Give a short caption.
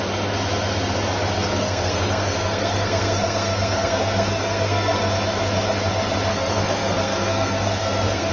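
Hoover Nextra front-loading washing machine spinning between rinses, its motor whining steadily.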